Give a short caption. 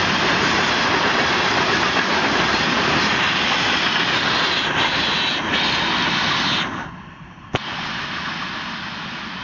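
Florida East Coast Railway freight cars rolling past at speed, a loud steady rush of wheels on rail with a high hiss.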